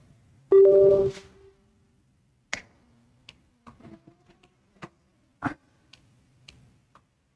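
A short, loud pitched sound about a second in, then sparse faint clicks as a handheld presentation remote is pressed to advance slides.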